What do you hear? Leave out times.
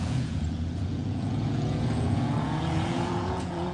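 Off-road buggy's engine revving in repeated surges as it claws up a loose dirt climb, the pitch climbing and dropping.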